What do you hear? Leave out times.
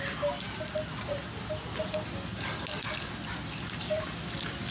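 Crisp lettuce leaves crinkling and snapping as a hand wraps them around a slice of boiled beef kidney, with sharp little crackles.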